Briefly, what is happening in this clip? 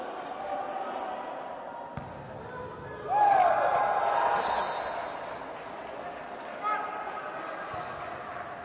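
A futsal ball being kicked and bouncing on the hard floor of an echoing indoor sports hall, amid shouting from players and spectators.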